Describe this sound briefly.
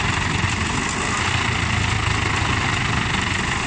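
Eschlböck Biber 84 tractor-driven wood chipper chipping scrap planks and timber, run by a CLAAS Xerion 4200 tractor working under load. It makes a loud, steady, unbroken drone of engine and chipper, with chips blowing out of the discharge spout.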